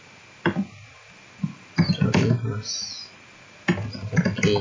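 Computer mouse clicks and keyboard keystrokes: a double click-clack about a second in, then irregular short clicks and taps in two small clusters.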